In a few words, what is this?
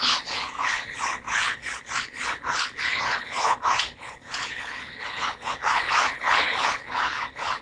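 board eraser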